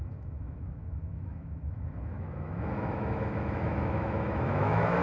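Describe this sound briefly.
Drag race car engine growing steadily louder, a low rumble building into a loud, fairly steady engine note as the car comes closer.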